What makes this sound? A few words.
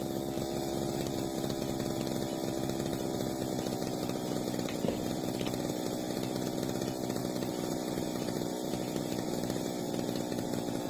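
brush cutter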